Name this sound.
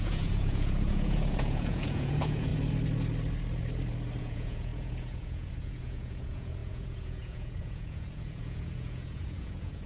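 vehicle engine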